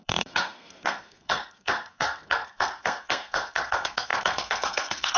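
Sharp knocks from a riveted, hinged metal silhouette cutout, a run of taps that speeds up from about three to about eight a second. A steady pitched tone starts near the end.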